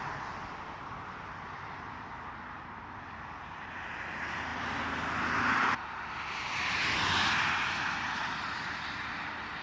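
Highway traffic noise: a steady rush of tyres and engines that swells as vehicles go by. It breaks off suddenly about six seconds in, then swells again and fades.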